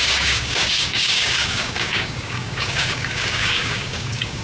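Close-up chewing of crispy fried chicken, irregular crunching and mouth noises, with one sharper crunch about three-quarters of a second in.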